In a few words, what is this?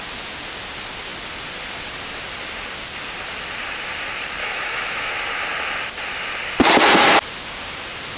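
aircraft radio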